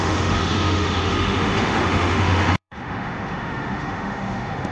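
PAZ-4234 bus driving past: its engine runs with a steady low drone under loud road noise. About three seconds in, the sound cuts off abruptly and quieter, steady street traffic noise follows.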